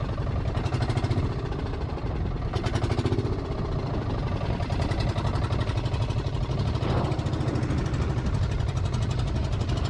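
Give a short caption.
Outrigger boat's engine running steadily while the boat moves through choppy sea, with wind on the microphone.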